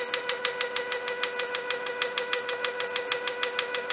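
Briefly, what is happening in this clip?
Moulinex Cuisine Companion food processor running at speed 7 with its whisk attachment, whipping egg whites that are already nearly stiff.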